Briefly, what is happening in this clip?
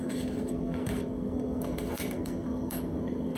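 Hands handling a hardcover picture book: soft paper rustles and a few small clicks as pages are turned and smoothed flat, over a faint steady hum.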